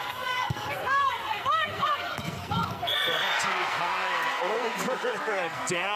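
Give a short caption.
Indoor volleyball rally: the ball is struck several times in sharp hits, shoes squeak on the court, and players call out over arena crowd noise.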